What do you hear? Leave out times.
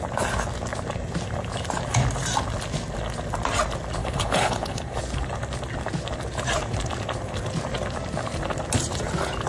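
Pot of stew peas bubbling at a simmer, with a metal ladle clinking now and then against the stainless steel pot as it is stirred.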